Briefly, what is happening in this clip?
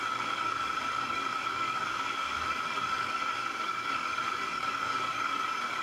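Electric espresso grinder grinding coffee into a portafilter.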